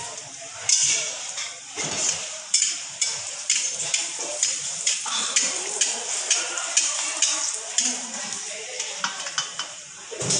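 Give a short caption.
Oil sizzling in a steel wok as a round disc of batter fries, with a metal spatula clicking and scraping against the wok again and again.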